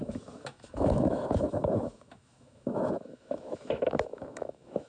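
Overlock (serger) sewing machine stitching and trimming the fabric edge in short, stop-start runs, with sharp clicks from the machine and the fabric being handled.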